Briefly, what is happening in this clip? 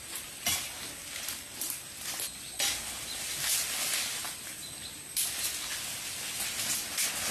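Leaves rustling and twigs snapping as a person pushes through dense forest undergrowth and grabs at leafy plants, in many irregular short crackles.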